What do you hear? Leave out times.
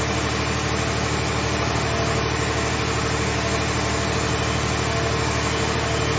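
Movable scrap car baler's power unit running steadily while its grapple arm handles a car shell.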